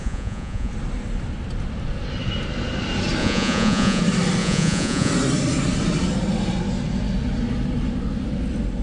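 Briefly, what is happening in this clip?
Car driving in city traffic, heard from inside the cabin: a steady engine and road rumble.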